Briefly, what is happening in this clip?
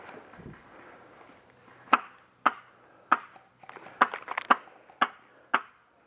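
Airsoft rifle firing single shots on semi-auto.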